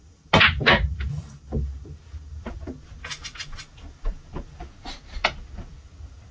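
Pool shot: the cue tip strikes the cue ball with a sharp click, and the cue ball smacks into an object ball with a second loud click about half a second later. Lighter clicks and knocks follow for several seconds as balls roll and one is pocketed.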